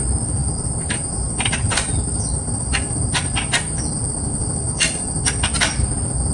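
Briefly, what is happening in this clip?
Sharp, irregular metallic clicks and ticks from hand work on a bicycle's chain and rear sprocket, over a steady high-pitched insect drone.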